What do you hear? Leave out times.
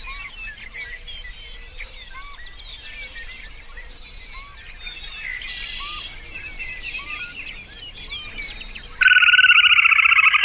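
Animal calls in three parts. First, many small chirps over a faint hiss.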